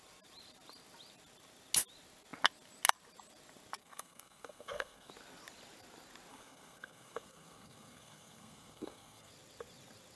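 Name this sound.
frying egg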